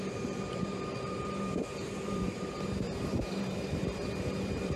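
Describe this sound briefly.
Electric suburban train at the platform: a steady electrical hum with a high whine over it, and scattered clicks and knocks.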